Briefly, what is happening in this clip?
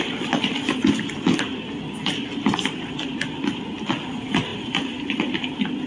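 Scattered sharp taps and knocks of a HEMA longsword bout in progress, from the fencers' footwork and their swords striking, irregular throughout.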